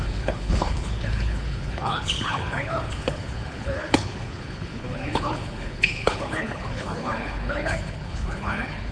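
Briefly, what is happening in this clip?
Tennis balls struck by racquets and bouncing on a hard court: single sharp pops at irregular intervals through the rally, with voices in the background.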